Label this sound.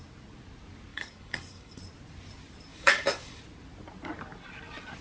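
clinks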